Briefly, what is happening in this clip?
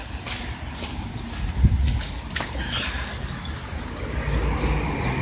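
Wind rumble and handling noise on a handheld phone microphone during walking.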